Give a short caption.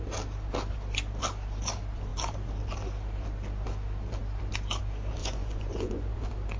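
Close-miked crunching and chewing of crispy fried wontons.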